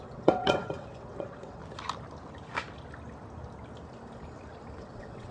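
A frying pan set down on the metal grate of a portable gas stove: two sharp clanks with a brief ring just under half a second in, then two lighter knocks about one and a half and two and a half seconds in.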